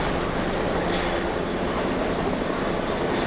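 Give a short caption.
Military rotorcraft flying past, their rotors and turbine engines making a loud, steady wash of noise.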